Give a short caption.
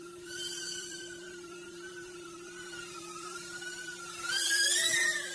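Electric motors and propellers of a small VTOL tailsitter flying-wing aircraft whining in flight. The pitch wavers up and down with throttle and grows louder and higher.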